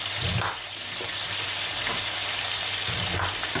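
Onions, garlic and celeriac sizzling steadily as they sauté in a pan, with a few sharp knife strokes through cauliflower onto a chopping board: one about half a second in and two close together near the end.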